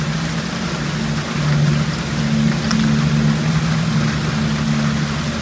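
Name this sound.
rain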